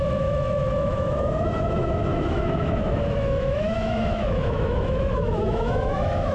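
FPV quadcopter's brushless motors and propellers whining, the pitch sagging and rising again as the throttle changes while it swoops low, over a low rumbling noise.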